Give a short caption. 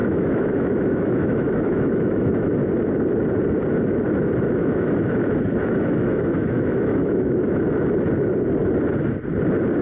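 Loud, steady rush of airflow over an action camera mounted on a ParkZone Radian Pro RC glider in flight.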